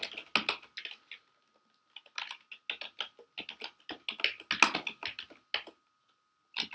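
Typing on a computer keyboard: quick runs of key clicks, broken by two short pauses.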